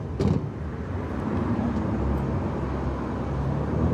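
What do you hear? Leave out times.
Street traffic noise.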